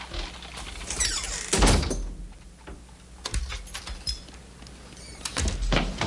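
A wooden door being opened and shut: a rising creak, then a heavy thud about one and a half seconds in, followed by a few further knocks and clicks near the end.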